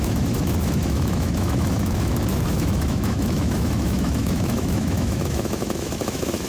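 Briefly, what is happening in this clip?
Night mascletà pyrotechnics: a dense, unbroken barrage of ground-level firecrackers and aerial shells exploding.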